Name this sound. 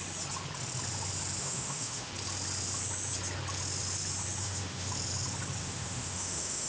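insects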